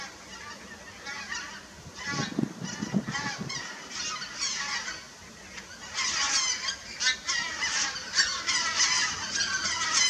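A large flock of migrating geese calling in flight overhead, many overlapping honks, growing dense from about halfway through and cutting off suddenly near the end. A brief low rumble about two and a half seconds in.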